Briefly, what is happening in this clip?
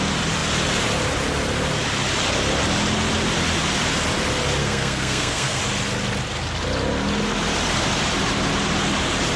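Snorkeled four-wheeler ATV engine revving up and down as it churns through deep mud and water, with a steady wash of splashing under the engine note.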